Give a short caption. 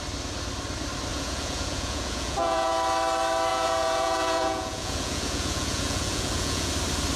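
Freight train's lead diesel locomotive, Union Pacific 5594, sounding its air horn in the grade-crossing pattern: long, long, short, long.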